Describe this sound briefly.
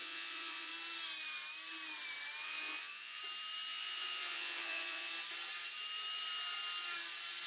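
Small corded diamond-blade saw whining as it cuts cement backer board, its pitch sagging each time the blade bites into the board.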